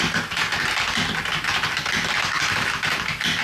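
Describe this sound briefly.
Fast, continuous typing on an ABKO Hackers K250K membrane keyboard: a dense run of key clicks.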